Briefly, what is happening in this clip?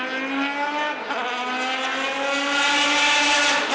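Ferrari 550 Maranello GT race car's V12 accelerating past.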